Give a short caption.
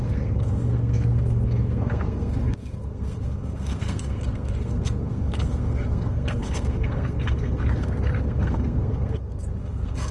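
Close-up eating sounds: bites into a large burrito and chewing, heard as scattered small wet clicks and crackles. Under them is a steady low hum in the car's cabin.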